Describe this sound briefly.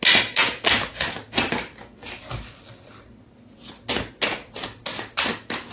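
A deck of angel oracle cards being shuffled by hand: rapid card flicks and slaps in four short runs with brief pauses between.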